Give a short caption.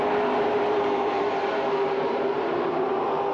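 Late model stock cars' V8 engines running around the oval as a pack, their pitch rising and falling as they go down the straights and through the turns.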